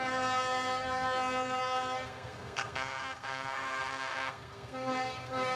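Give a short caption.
Truck air horns sounding.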